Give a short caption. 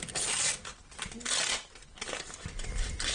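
A Panini sticker packet being torn open and its stickers handled.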